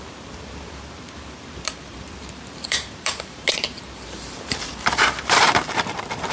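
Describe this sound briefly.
Hard plastic being handled.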